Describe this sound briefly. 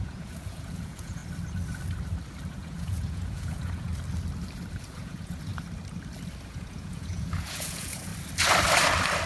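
A wet cast net being gathered and arranged by hand, water trickling and dripping from it, over a low steady rumble.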